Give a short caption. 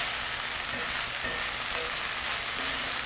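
Strips of pork belly, dried tofu and celery sizzling steadily in a hot skillet as a wooden spatula stirs them in a stir-fry.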